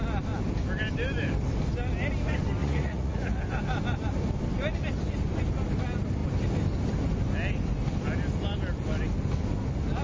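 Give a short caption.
Steady loud drone of a small jump plane's engine and propeller heard inside the cabin in flight, with indistinct voices talking underneath it.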